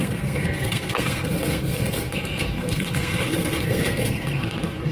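Gritty sand-cement balls crumbling and crunching in a tub: a scatter of sharp crackles, with one loud snap about a second in, over a steady low rumble.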